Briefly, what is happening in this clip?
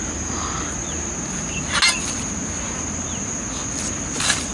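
Insects in the undergrowth keep up a steady, faint, high-pitched drone, with scattered sharp clicks and taps of a knife cutting mushrooms off a rotting log.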